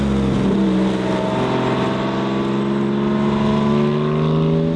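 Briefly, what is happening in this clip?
Several performance cars accelerating past one after another, their engines revving up and dropping back through the gear changes.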